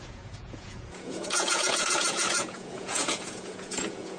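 Rough scraping and rubbing as a freed outboard motor hanging from a hoist is moved off the boat's transom. There is a longer burst about one and a half seconds in and a shorter one about three seconds in.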